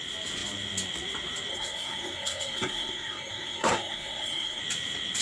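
Handling of the monitor's cardboard box and styrofoam packing: a sharp knock about four seconds in and a short rustle near the end. A steady high-pitched chirring runs underneath.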